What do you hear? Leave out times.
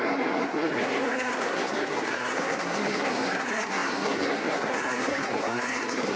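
NASCAR Sprint Cup stock cars' V8 engines running at speed around an oval during practice, several cars at once. The engine notes overlap, each rising and falling in pitch as a car passes.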